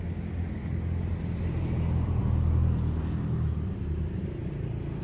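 Road traffic: a motor vehicle's engine running with a steady low hum, swelling slightly about two to three seconds in.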